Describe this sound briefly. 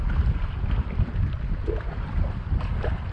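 Wind buffeting the microphone, rising and falling unevenly, over small waves washing against the rocky shore.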